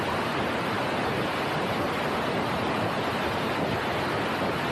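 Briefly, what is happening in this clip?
Steady rushing noise of a passenger train running at speed, heard from outside its coaches: wind over the microphone mixed with wheel and rail noise, with no distinct clicks or horn.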